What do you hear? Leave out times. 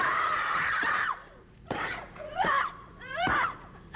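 A woman screaming in grief and rage.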